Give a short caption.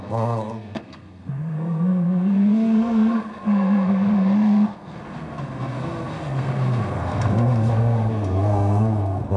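Škoda Favorit rally car's four-cylinder engine driven hard, its note rising under acceleration and dropping at each gear change, over several edited passes with sudden cuts between them.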